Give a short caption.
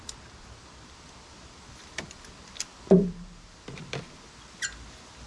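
Scattered small clicks and metallic clinks of hand tools and engine parts being handled over the top of a car engine, with a few dull knocks.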